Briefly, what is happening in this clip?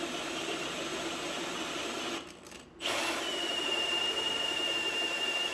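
Power drill boring out a metal bolt with a larger twist bit, enlarging the pilot hole.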